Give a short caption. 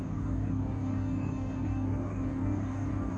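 Kalpen K15 air fryer oven running with the microphone held close to it: a steady fan whir over a low, even hum, which the seller rates at about 60 decibels.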